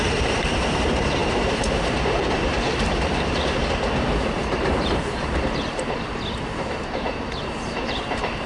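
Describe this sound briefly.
Southeastern class 707 City Beam electric train running past close by: a steady loud rumble and wheel clatter with a high, wavering whine.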